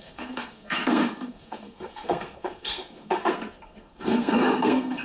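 Hard plastic food-storage containers being handled and knocked together: a sharp clack about half a second in, then scattered taps and a longer stretch of clattering and rustling near the end.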